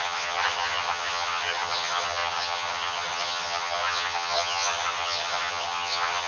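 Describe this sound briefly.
Shallow creek running steadily, a constant trickle of many small splashes.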